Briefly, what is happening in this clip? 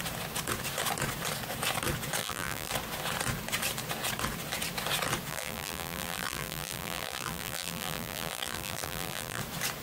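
Playing cards being pushed off a pack one at a time and dropped onto a pile on a cloth close-up mat: faint, irregular soft clicks and flicks of card against card.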